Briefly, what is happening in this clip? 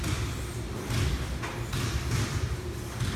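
Elliptical cross-trainer in use.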